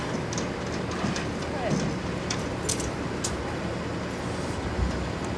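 Outdoor street ambience: a steady low hum of an idling vehicle with faint voices in the background, and a few short light clicks about two and a half seconds in.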